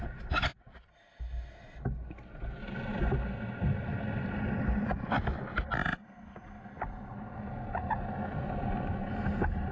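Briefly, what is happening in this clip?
Boat engine droning, heard underwater.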